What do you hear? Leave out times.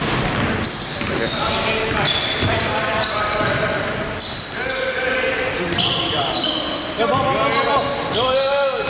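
Live indoor basketball game sound echoing in a gym: a basketball bouncing, many short high squeaks of sneakers on the wooden court, and players' voices calling out.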